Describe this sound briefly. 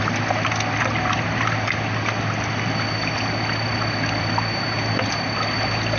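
Water sloshing and trickling as a wooden gold pan is dipped and tilted in a shallow river, washing down the last black-sand concentrate, with a few light clicks of grit. A steady low engine hum runs underneath.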